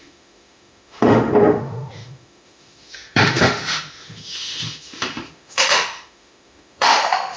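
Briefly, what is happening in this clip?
A blender jar and a glass juice pitcher being handled and set down on a hard counter: a string of separate knocks and clatters.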